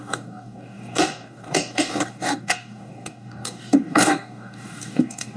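Butter knife cutting through a green bell pepper and clicking against the plate underneath: about a dozen irregular sharp taps and knocks.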